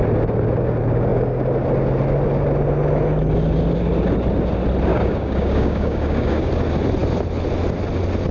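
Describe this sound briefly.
Honda CTX1300 V4 motorcycle pulling away and accelerating.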